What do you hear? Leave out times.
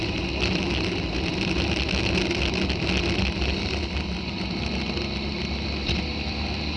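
Motorcycle engine running steadily under way, mixed with wind and road noise.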